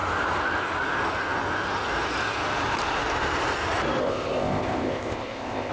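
Steady road traffic noise from cars on an adjacent street. A low engine hum joins in about three and a half seconds in.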